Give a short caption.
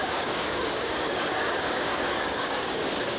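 Water gushing from a bath tap into the tub, a steady rush.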